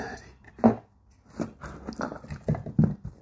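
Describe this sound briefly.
Close-miked human mouth sounds.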